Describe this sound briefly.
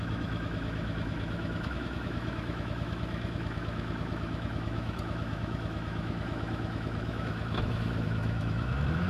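A bass boat's main outboard motor running at low, idle-like speed with a steady engine note.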